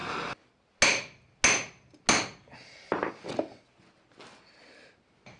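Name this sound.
blowtorch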